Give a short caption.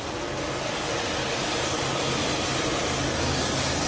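Five-unit lashup of Union Pacific diesel-electric freight locomotives approaching from a distance: a low, steady engine drone that grows gradually louder.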